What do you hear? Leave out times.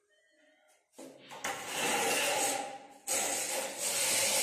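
Metal straightedge being dragged and worked back and forth across a wet sand-cement floor screed, scraping over the mortar in quick repeated strokes. It comes in several long passes with short breaks between them.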